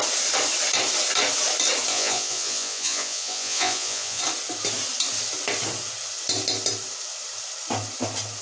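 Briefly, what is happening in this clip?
Vegetables and spice powders sizzling in oil in an aluminium pressure cooker while a spoon stirs and scrapes against the pan.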